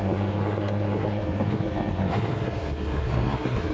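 Fishing boat's engine running steadily, its low tone dropping about two and a half seconds in.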